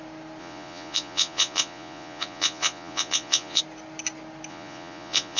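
Light, quick taps on the back of a concrete-nail graver as it cuts metal: sharp clicks about five half a second in three short runs, starting about half a second in, over a steady low hum.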